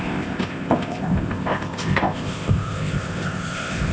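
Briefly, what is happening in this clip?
Steady low motor rumble.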